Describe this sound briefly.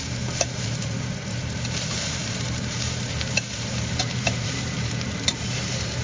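Sprouted mung beans sizzling as they fry in a stainless steel saucepan while a metal spoon stirs them, with irregular clicks and scrapes of the spoon against the pan. A low steady hum runs underneath.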